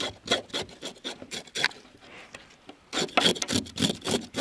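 Knife scraping scales off freshly caught fish in quick, rasping strokes. The strokes ease off about two seconds in, then resume faster and denser about a second later.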